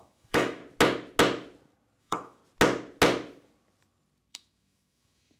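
An oblong slot punch driven through thick cowhide belt leather with a mallet, cutting the slot for the buckle tongue. A light tap comes first, then two runs of three hard blows, each with a short ring.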